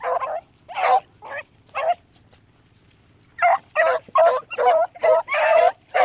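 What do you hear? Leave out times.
A pack of beagles baying as they run a rabbit's scent trail.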